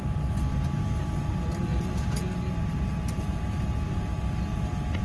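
Steady low rumble of a Boeing 787-9 airliner's cabin, with faint steady tones over it. A few faint clicks are heard, about one and a half, two and a half and four and a half seconds in.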